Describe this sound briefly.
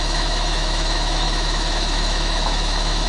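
Turbocharged Honda S2000 engine idling steadily on its first start-up after being built.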